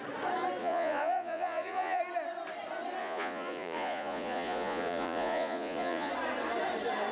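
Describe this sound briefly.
Fish-market chatter: several vendors and shoppers talking over one another without a pause.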